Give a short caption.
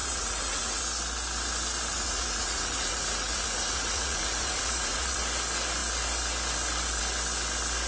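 Central Pneumatic airbrush spraying thinned acrylic paint.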